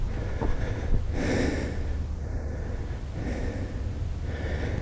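A hiker breathing hard while climbing a steep trail, with three heavy breaths about a second or two apart. A few short knocks fall in the first second.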